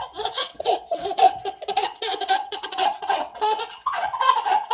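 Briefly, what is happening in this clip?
Baby belly-laughing at being tickled on the tummy.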